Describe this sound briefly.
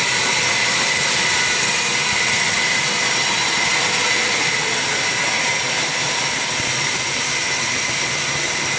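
Large sawmill band saw running and ripping a log lengthwise: a steady, loud mechanical noise with a high whine.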